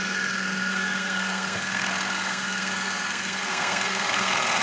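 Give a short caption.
Radio-controlled scale Bell 206L model helicopter with its rotors at speed, a steady whine from the motor and rotors.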